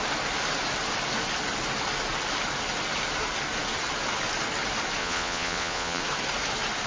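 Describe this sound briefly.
Steady rain falling, an even hiss that holds at one level without letting up.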